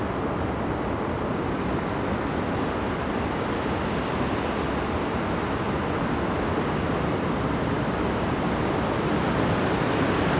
Pasiliai, Lithuania, windy soundscape
strong wind day...
Panevėžio apskritis, Lietuva, March 2020